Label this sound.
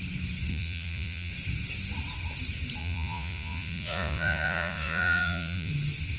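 rooster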